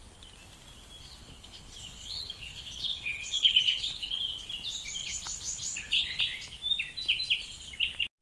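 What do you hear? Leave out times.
Several songbirds singing and calling, with many short chirps and phrases.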